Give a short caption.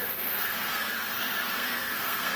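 Tokaido Shinkansen high-speed trains passing at speed.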